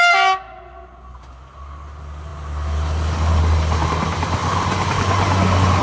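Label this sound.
train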